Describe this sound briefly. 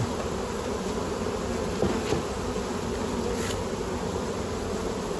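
Honeybees from an opened hive buzzing steadily in a dense swarm-like hum. A few short, sharp knocks stand out over it now and then.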